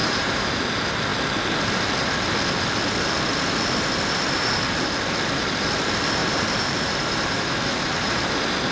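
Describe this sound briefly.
Electric motor and propeller of an FPV Raptor model plane, heard from the onboard action camera, running with a steady high whine over heavy rushing air noise. The pitch wavers only slightly with the throttle.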